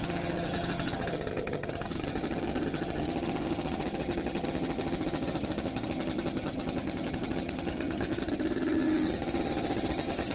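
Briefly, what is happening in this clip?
Dirt bike engine running hard, heard from on board the moving bike, its revs rising and falling several times as the rider works the throttle.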